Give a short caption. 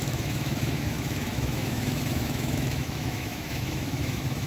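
Small motorcycle engine running steadily at low speed, a constant low drone with road and wind hiss over it.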